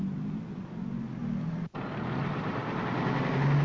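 Bus engine running with a steady low hum. The sound drops out for an instant about two seconds in, then returns rougher and grows louder.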